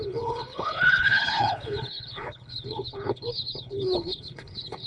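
A brood of chicks peeping nonstop in rapid, high chirps, with a mother hen clucking lower beneath them; her calls are loudest in the first two seconds, one rising in pitch.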